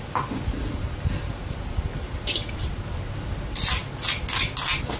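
A kitchen utensil scraping and knocking against a metal wok as pounded chilli, anchovy and lemongrass paste is put into it: a faint click, then a brief scrape midway, then a quick run of clinks and knocks near the end.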